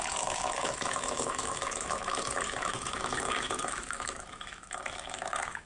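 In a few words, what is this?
pouring water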